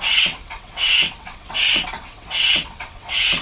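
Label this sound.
tyre pump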